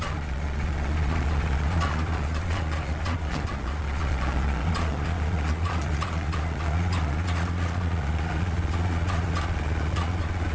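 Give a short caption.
Old green Kramer tractor's engine running steadily while driving over a gravel track, heard from inside its cab, with frequent clicks and rattles over the top.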